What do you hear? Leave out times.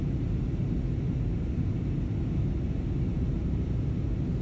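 Steady cabin noise inside an Airbus A321neo in flight.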